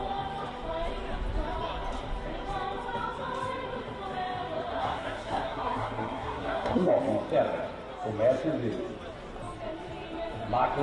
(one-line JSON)
{"title": "1.Albergaria dos Doze, Leiria, Portugal. After the concert (by A.Mainenti)", "latitude": "39.91", "longitude": "-8.63", "altitude": "77", "timezone": "Europe/Berlin"}